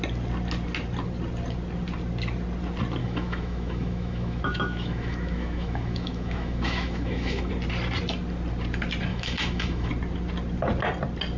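Shell of a boiled crab leg being cracked and picked apart by hand: scattered sharp clicks and crackles, sparse at first and coming thicker near the end, with the two loudest snaps in the last two seconds. A faint steady low hum runs underneath.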